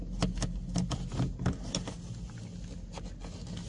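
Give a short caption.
Dashboard gap trim moulding being pressed and worked into the seam of a car dashboard by fingers and a plastic trim tool: irregular soft taps, clicks and scrapes on the plastic dash, with a steady low hum underneath.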